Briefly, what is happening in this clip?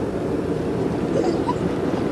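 Dachshund whining in a car.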